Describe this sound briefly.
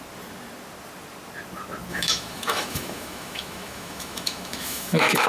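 Cylindrical 18650 lithium-ion cells knocking and clattering as they are handled and set down on a hard tabletop.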